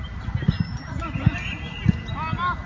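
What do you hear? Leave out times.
Distant voices of players and spectators calling out across an open soccer field. Irregular low thumps and rumble run under them.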